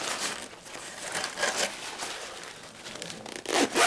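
Rustling and crinkling of a folded black fabric camera bag being unfolded and handled, in irregular bursts with a louder rustle near the end.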